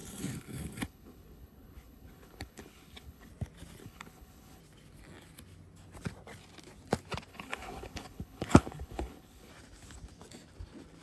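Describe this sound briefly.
Hands opening a camera's cardboard retail packaging.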